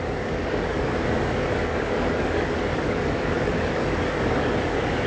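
Steady, loud rushing noise with a faint constant hum, unchanging throughout.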